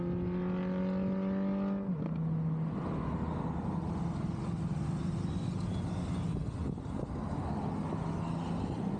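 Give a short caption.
A steady stream of motorcycles riding past, their engines blending into one continuous sound. Individual bikes can be heard accelerating, with the engine note climbing.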